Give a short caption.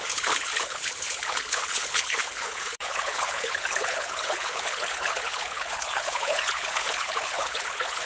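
Shallow stream water splashing and trickling around people wading and working in it.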